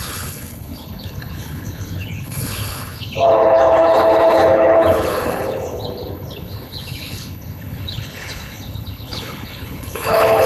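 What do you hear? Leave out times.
Norfolk Southern diesel locomotive's air horn sounding two long blasts, a short one.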